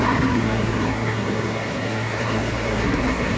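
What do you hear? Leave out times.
Diesel engine of a Kramer Allrad 1245 compact telehandler running and revving up and down as the machine drives and works.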